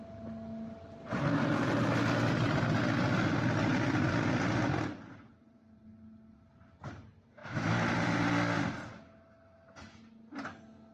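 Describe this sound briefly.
QT4-18 automatic concrete hollow block machine running through two production cycles.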